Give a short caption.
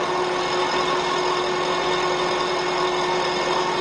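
Milling machine running with an end mill taking light 0.25 mm (10 thou) cuts along a metal bar, a steady mechanical whirr of spindle and cutter.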